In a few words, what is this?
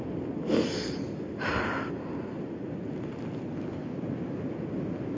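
sobbing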